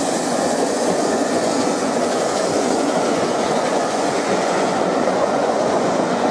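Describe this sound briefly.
LNER A3 Pacific steam locomotive Flying Scotsman and its train of coaches running through a station.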